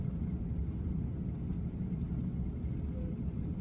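Steady low cabin rumble of an Airbus A350-900 airliner taxiing, its Rolls-Royce Trent XWB engines running at low power.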